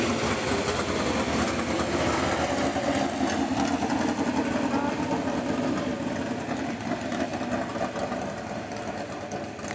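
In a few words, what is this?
race car engine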